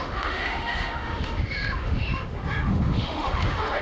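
Several voices talking and calling out across the field, over a steady low rumble that swells about three seconds in.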